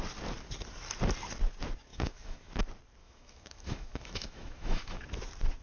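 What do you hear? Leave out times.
A cat's footsteps through dry grass and straw, heard through a GoPro worn on its collar: irregular rustling and crackling of stalks brushing the camera, with several sharp knocks.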